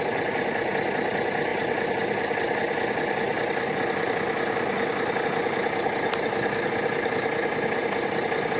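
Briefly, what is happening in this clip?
Truck engine idling steadily.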